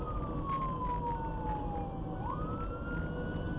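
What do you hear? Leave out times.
Fire engine siren on wail: each cycle climbs quickly in pitch, holds briefly.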